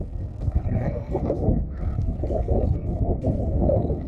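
Wind buffeting an action camera's microphone: an irregular, gusting low rumble.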